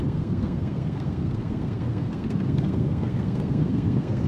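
Storm wind blowing over the microphone: a steady low rumble, with a few faint ticks.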